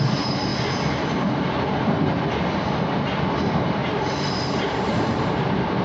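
Moscow Metro 'Moskva-2020' (81-775) train running at speed through a tunnel, heard from inside the car as a steady rumble and rush of wheels and motors. Brief high wheel squeals come near the start and again at about four seconds.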